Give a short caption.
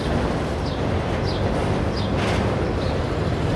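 Freight train of autorack cars rolling past: a steady rumble and rattle of steel wheels on rail, with short high squeaks every so often.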